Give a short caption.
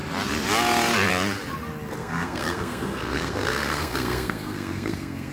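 Motocross dirt bikes racing, their engines revving up and down over and over as the riders accelerate and take jumps.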